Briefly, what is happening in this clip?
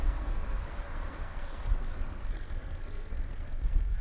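Suburban road traffic heard while riding a bicycle along the road edge: a steady low rumble of wind and road noise.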